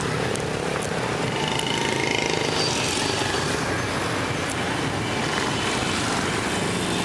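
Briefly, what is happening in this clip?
Dense street traffic, mostly small motorcycles and scooters, passing close by in a steady stream of engine hum and tyre noise.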